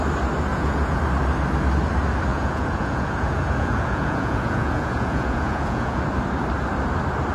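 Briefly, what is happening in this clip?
Steady road traffic noise from a city street.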